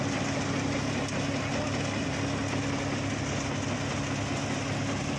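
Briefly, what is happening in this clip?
Groundnut thresher and its tractor running steadily while threshing peanut plants: a constant low mechanical hum under a dense, even rush of noise from the working machine.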